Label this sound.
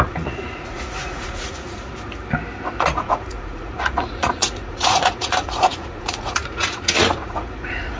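metal parts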